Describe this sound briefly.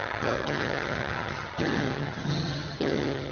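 Squash rally.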